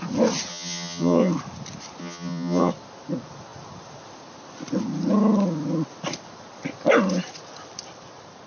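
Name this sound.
dog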